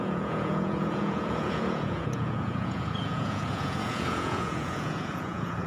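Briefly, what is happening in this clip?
Motor scooter engine running while riding along a street, mixed with road and traffic noise. The level stays steady, with a thin high whine held above the engine.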